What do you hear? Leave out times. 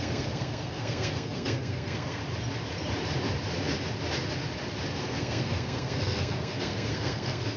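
Passenger train running at speed, heard from inside a coach: a steady loud rumble of wheels on rails with the repeated clickety-clack of wheels over rail joints as it crosses a steel truss river bridge.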